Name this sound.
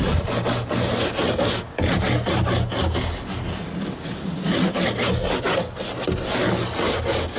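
scrub brush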